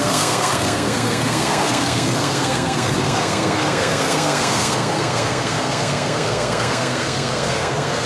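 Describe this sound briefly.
Pavement winged sprint cars racing on an oval, their V8 engines revving up and down in pitch as the cars pass through the corners and down the straights.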